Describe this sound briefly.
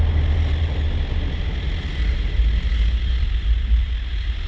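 Riding noise from a scooter moving through car traffic in a road tunnel: a steady low rumble of wind and road noise, with the surrounding traffic heard as an even hiss.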